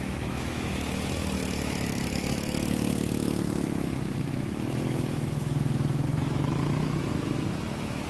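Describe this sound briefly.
Engine and road noise of a moving bus, heard through an open side window.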